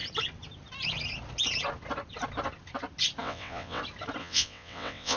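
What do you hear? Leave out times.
Hens clucking low in the background while small finches give many short, high chirps. Quick fluttering splashes come from finches bathing in a shallow water pan.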